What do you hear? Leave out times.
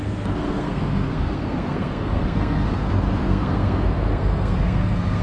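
Outdoor road traffic noise: a steady low rumble of passing vehicles.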